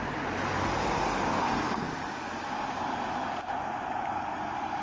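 Road traffic on a suburban road: cars and a van driving past, with tyre and engine noise. The closest pass is loudest about one and a half seconds in.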